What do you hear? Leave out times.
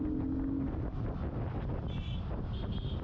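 Yamaha R15 sport motorcycle's single-cylinder engine running with wind and road noise as it rides through city traffic. Other vehicles sound their horns in several short bursts.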